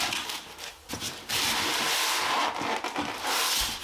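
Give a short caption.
Packing rustling and scraping inside a cardboard box as hands work the contents loose: white packing inserts and plastic wrapping rubbing and crackling against the cardboard.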